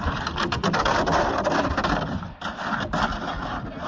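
Footsteps crunching in packed snow and a plastic sled scraping over the snow as it is dragged by its rope up a snowbank, in irregular crunches with a short lull partway through.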